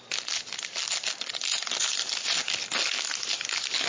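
Foil wrapper of a 2011 Playoff Contenders football card pack being torn open and crumpled: a dense run of crinkling that starts about a quarter second in and goes on with no pause.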